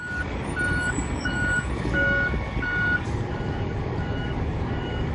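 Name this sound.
reversing alarm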